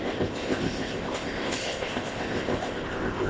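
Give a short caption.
A loaded coal train of steel hopper cars rolling past close by, with a steady wheel rumble and clatter.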